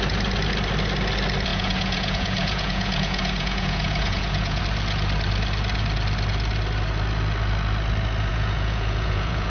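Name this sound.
tractor engine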